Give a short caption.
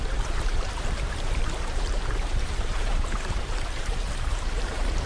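Steady rushing water like a stream, with a deep rumble underneath.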